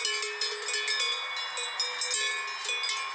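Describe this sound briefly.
Many bells clanking and ringing without a break on a flock of sheep milling and grazing, with dense irregular clinks over overlapping ringing tones.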